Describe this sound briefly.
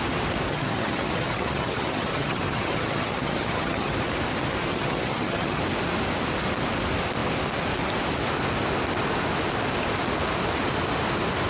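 Steady rushing of a waterfall and mountain stream, with a few faint clicks over it.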